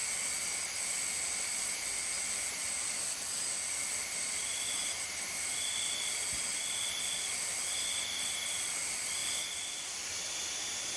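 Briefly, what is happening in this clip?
Night chorus of insects: steady high-pitched trills layered with a repeated pulsed call, over a constant hiss.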